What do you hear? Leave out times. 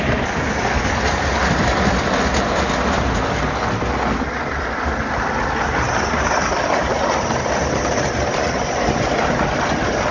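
Bing gauge 1 live steam locomotive and its tinplate carriages running under steam along tinplate track: a steady rolling sound of the wheels on the rails, with a faint high whine that comes and goes.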